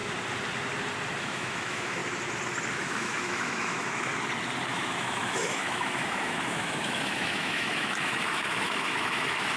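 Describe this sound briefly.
Small waterfall of water spilling from a concrete outlet over stones into a pond.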